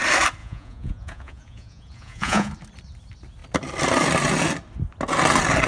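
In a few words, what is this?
shovel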